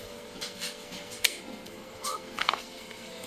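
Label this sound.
blowtorch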